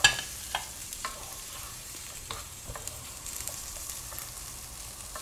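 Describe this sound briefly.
Mixed vegetables (onion, mushroom, zucchini, carrot and cabbage) sizzling as they sauté in a frying pan, stirred and tossed with a wooden spatula. A steady hiss runs under scattered knocks and scrapes of the spatula against the pan.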